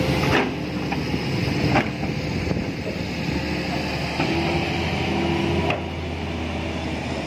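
Hitachi hydraulic excavator running under load as its arm swings and the bucket tips soil, a steady engine hum with a few sharp knocks, the clearest about a half and one and a half seconds in.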